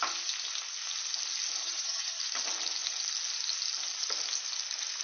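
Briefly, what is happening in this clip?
Sliced onions and tomato sizzling steadily in mustard oil in a nonstick wok, stirred with a wooden spatula that scrapes through the pan a few times.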